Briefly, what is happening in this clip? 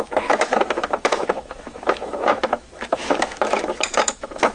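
Plastic pieces of a Trixie Move2Win level-3 dog puzzle board clicking and rattling irregularly as a Samoyed noses and licks at its sliders and cones to get treats, with a few brief lulls.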